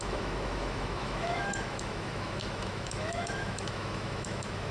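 Steady room noise with light, irregular ticks of a stylus tapping on a tablet screen while a word is handwritten.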